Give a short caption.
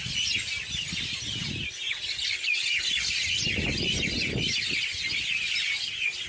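Dense evening roost chorus of many small birds chattering and chirping at once, a continuous overlapping din. A low rumble comes and goes underneath several times.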